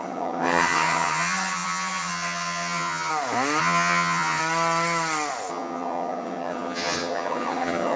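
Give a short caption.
Small two-stroke gasoline chainsaw cutting through mango tree limbs.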